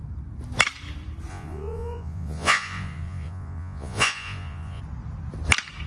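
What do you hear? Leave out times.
Aluminum BBCOR baseball bats striking balls.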